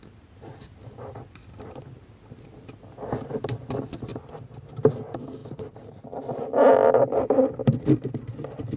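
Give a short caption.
Irregular scraping, rubbing and light tapping as a small camera is worked around inside a plastic HVAC blower case, brushing against the housing and the evaporator core fins.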